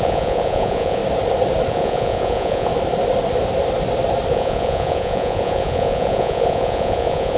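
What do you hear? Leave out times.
Steady, muffled underwater noise of the river, picked up by a GoPro in its waterproof housing lying on the riverbed.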